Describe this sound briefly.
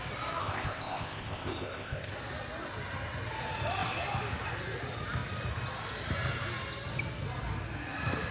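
Sounds of a basketball game on a hardwood court in a large gym: a ball bouncing, many short high-pitched sneaker squeaks, and the mixed voices of players and onlookers.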